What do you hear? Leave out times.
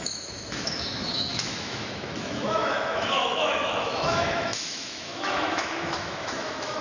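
Futsal ball being kicked and bouncing on a wooden gym floor, with players shouting to each other, echoing in a large sports hall.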